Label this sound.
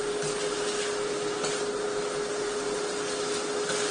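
stir-frying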